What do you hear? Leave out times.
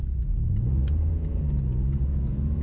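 Citroen C1's engine heard from inside the cabin.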